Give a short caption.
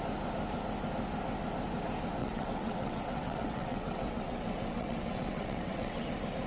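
Diesel locomotive engine idling steadily, a constant low drone with a steady hum.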